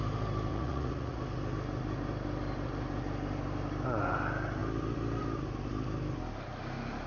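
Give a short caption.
Honda CBR600F2's inline-four engine running steadily at low speed.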